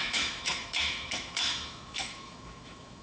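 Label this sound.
metal parts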